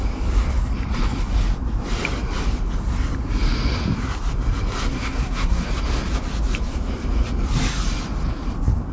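Hands rubbing and smoothing stretch carpet over the edge of a plywood panel: soft, irregular scuffing of fabric on wood over a low steady rumble, opening with one sharp click.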